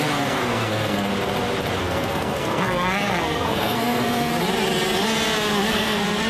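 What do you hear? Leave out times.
Shifter kart's two-stroke engine heard from on board, running steadily at low revs.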